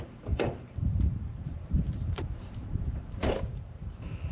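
Knocks and thumps of someone climbing into a Toyota Land Cruiser, ending with a single sharp slam of the driver's door about three and a half seconds in, the loudest sound.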